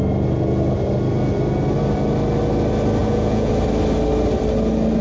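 Chris-Craft cuddy boat's MerCruiser sterndrive engine running steadily at high revs under load, towing a wakeboarder, with water rushing from the wake; its pitch creeps slightly higher near the end.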